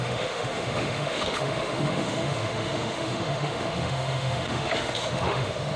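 Tamarind sauce simmering in a wok with a steady bubbling, and a few light clicks of a metal ladle stirring it near the end.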